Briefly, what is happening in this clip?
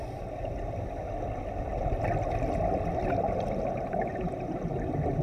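Muffled underwater rumble and gurgling of a scuba dive, with the bubbling of air rising through the water, heard through a camera's waterproof housing.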